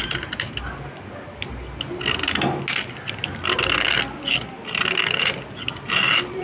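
A small blade scraping along a white slate pencil in short, scratchy strokes, about six of them with pauses between, shaving powder off the pencil's surface. A sharp click stands out about two and a half seconds in.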